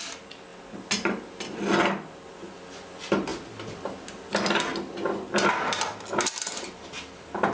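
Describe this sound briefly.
Irregular clanks and scrapes of metal on metal as locking pliers, steel blocks and a lathe steady rest casting are handled, unclamped and set down on a steel welding table.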